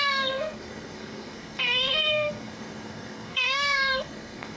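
Domestic cat meowing three times, about two seconds apart. Each meow is short and dips slightly in pitch before levelling off.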